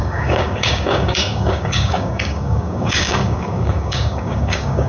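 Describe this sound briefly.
A rooster crowing.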